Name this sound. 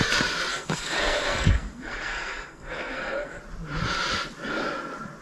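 breathing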